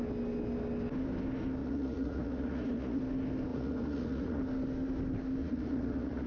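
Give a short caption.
Jet ski engine running at a steady cruising speed, with wind rushing over the microphone and water spray.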